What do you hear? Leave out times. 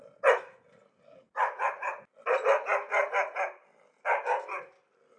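An angry dog barking in rapid volleys of several barks each.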